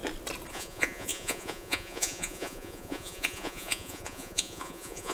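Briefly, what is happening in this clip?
Close-miked chewing of fried chicken and sauce-soaked shredded green onion: many small wet clicks and crunches over a faint steady hum.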